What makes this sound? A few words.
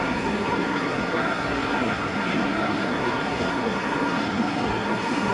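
electric train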